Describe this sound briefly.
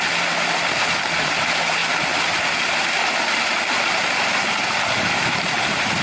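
Steady machine-like drone.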